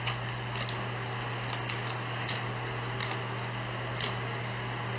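Clear adhesive tape and a cardboard cut-out being handled and wrapped by hand: scattered sharp clicks and crinkles, about one a second. Under them runs a steady low hum with a hiss that cuts in suddenly right at the start.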